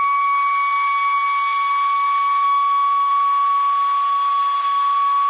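Home-built CNC router cutting MDF, with a Makita trim router as spindle: a steady high whine, under which fainter tones from the stepper motors step to new pitches every second or two as the machine changes moves.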